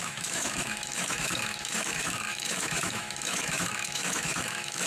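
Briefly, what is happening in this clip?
Homemade paint-can shaker driven by a car windshield wiper motor running.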